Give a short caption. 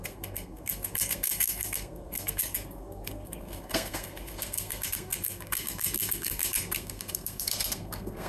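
Red squirrel gnawing pine nut shells and pulling at the scales of a large pine cone: scattered sharp cracks and several runs of rapid, crisp crunching.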